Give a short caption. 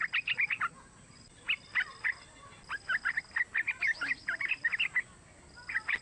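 Young yellow-vented bulbul singing in a cage: rapid, bubbling chattering phrases, four bursts broken by short pauses.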